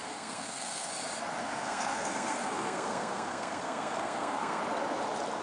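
Road traffic hiss: a vehicle's tyres on a wet road, a steady swish that swells and then eases off, with a single small tick about two seconds in.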